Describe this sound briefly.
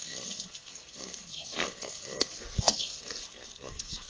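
Grey plush toy pig giving out faint, repeated pig grunts as a German shepherd chews and squeezes it.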